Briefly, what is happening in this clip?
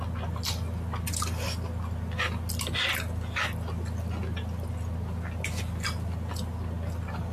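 Close-miked wet eating sounds of saucy chicken feet being bitten and sucked: scattered smacks, slurps and short clicks of chewing, over a steady low hum.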